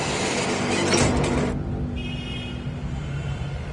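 Lift doors sliding open with a rushing sound, followed by a steady hum and a faint high whine.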